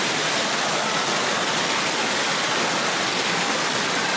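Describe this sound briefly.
Steady rushing and bubbling of churning pool water, with faint voices in the background.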